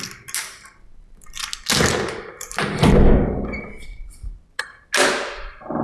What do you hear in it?
Sound effects > Objects / House appliances
Attic door opening and closing 1
Our attic door (made of metal) opening and closing
attic, closing, door, doors, lock, opening